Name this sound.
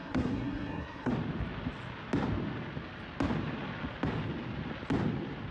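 fireworks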